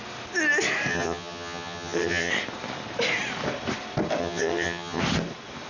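A woman wailing and sobbing in a string of short, high cries that bend up and down in pitch, with a sharp knock about three and a half seconds in.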